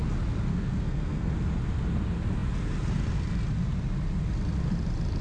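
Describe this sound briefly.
Steady, loud wind rumble on the microphone of an action camera mounted on a moving motorbike, mixed with the running of surrounding motorbike and truck traffic.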